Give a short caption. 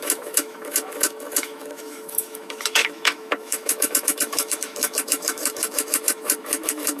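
Kitchen knife slicing a carrot into thin rounds on a wooden cutting board.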